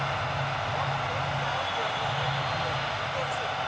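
Steady ballpark background noise during a televised game: an even rushing noise with a low hum under it, and no distinct events.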